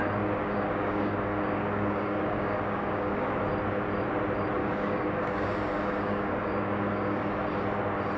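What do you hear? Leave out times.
Steady background hum made of several held low tones, unchanging throughout, with no distinct tool clicks or knocks.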